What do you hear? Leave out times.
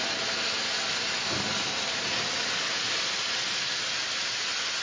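Steady loud hiss of steam venting from the open cylinder drain cocks of rebuilt Bulleid Battle of Britain class Pacific 34059 as it starts slowly away.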